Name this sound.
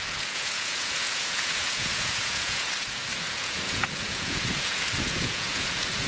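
rain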